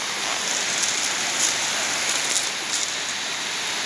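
Steady, even hiss of water, strongest in the upper range and unchanging throughout.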